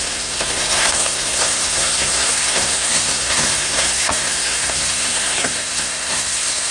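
Chicken pieces, onion and garlic sizzling in olive oil in a frying pan (sautéing, gisa), stirred with a wooden spoon that clicks against the pan a few times.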